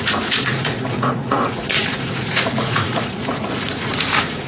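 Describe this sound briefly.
Packaging being handled, with rapid, irregular crackles and clicks that come in clusters through most of the moment.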